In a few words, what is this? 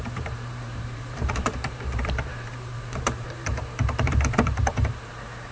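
keyboard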